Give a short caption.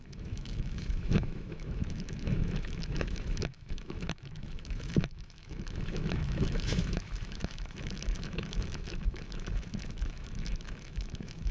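Skis running through deep powder snow: a steady rushing hiss broken by frequent sharp clicks and knocks.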